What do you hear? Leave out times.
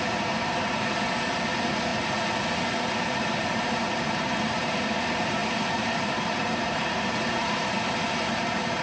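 Handheld gas torch burning with a steady, loud hiss, its flame held on a seized, rusted-in bolt to heat it loose.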